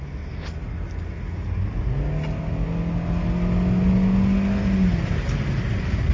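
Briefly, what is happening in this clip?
Kia Soul's 2.0-litre four-cylinder engine under hard acceleration, heard from inside the cabin over road rumble.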